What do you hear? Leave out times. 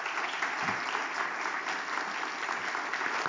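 Audience applauding.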